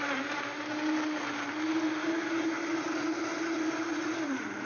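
Vitamix blender running on high, blending whole fruit, spinach and water into a smoothie. A steady motor whine rises slightly in pitch, then drops near the end as the motor winds down.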